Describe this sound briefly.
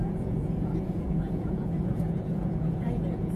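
Steady drone inside the cabin of an Airbus A320 taxiing after landing.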